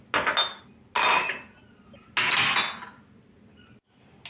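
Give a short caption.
Drinking glasses and ceramic mugs clinking and knocking together as they are lifted off and set down on a cabinet shelf, in many separate sharp clinks.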